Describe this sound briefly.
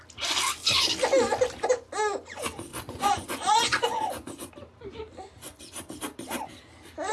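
A five-month-old baby laughing in several bursts of giggles and squeals.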